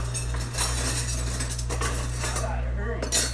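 Silverware clattering and clinking as it is handled and washed in a dish sink, with the loudest burst of clatter near the end. A steady low hum runs underneath.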